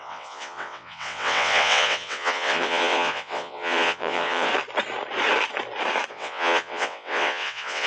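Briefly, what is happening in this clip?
Close-miked crunching and chewing of powder-coated ice chunks, milk powder and matcha dusted over frozen ice.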